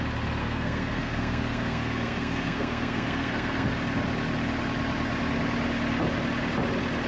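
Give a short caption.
The diesel engine of a JCB 508 Loadall telehandler running steadily as the machine handles a load of lumber.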